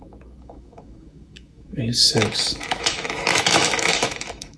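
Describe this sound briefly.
Heavy 8 mm 14k gold Cuban link chain clinking and rattling in the hand as its links knock against each other.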